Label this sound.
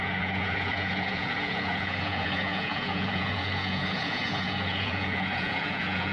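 combine harvester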